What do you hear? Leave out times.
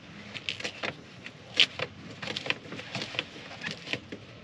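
Plastic vapor barrier sheet on a truck door being pulled off the black sticky sealant strip, with irregular crackles and clicks.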